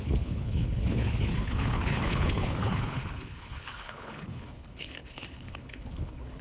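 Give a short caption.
Wind buffeting the GoPro microphone as a mountain bike rolls down a gravel bike-park trail, with tyre noise on the loose surface and a few sharp clicks and clatters from the bike.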